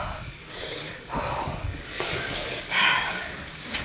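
A person's short, hissing breaths through the mouth, about five in a row over a few seconds. This is breathing against the burn of an extremely hot sauce.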